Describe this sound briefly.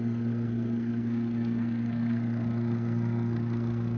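1909 Hoover Model O electric suction sweeper switched on with a click.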